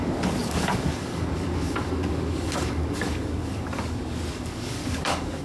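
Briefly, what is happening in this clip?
Scattered light clicks and knocks as a hotel room door is opened and walked through.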